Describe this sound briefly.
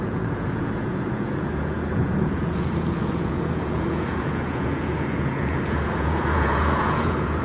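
Steady road noise inside a car driving on a highway: tyre and wind noise.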